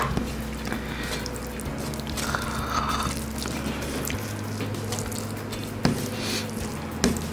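Fingers squishing and mixing biryani rice on a plate, with chewing and a few sharp, wet clicks, over a steady low hum.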